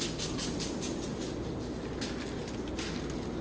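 Handheld spice shaker shaken in quick, even strokes, about five a second, sprinkling dry rub onto raw brisket and foil; the shaking thins out and fades in the second half.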